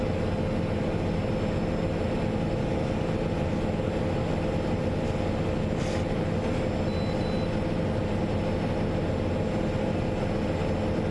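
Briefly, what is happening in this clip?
Steady engine and road noise of a running car, heard from inside the cabin.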